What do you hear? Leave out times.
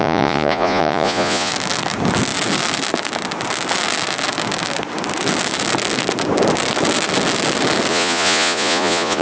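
Fireworks going off: a dense, irregular stream of crackles and pops over a continuous hiss.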